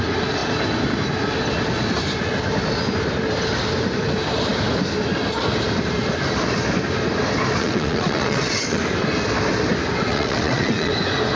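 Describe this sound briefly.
Loaded coal cars of a freight train rolling past at close range: a steady rumble of steel wheels on rail, with repeated clacking of the wheels and now and then a faint wheel squeal.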